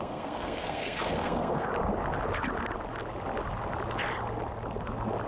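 Water pouring down from a pool shower onto a person and the pool surface: steady rushing splash with many sharp spatters of drops hitting close by, heavier from about one and a half seconds in.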